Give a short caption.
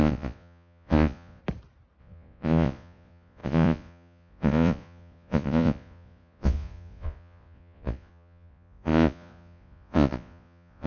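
Daytime aerial fireworks shells bursting overhead.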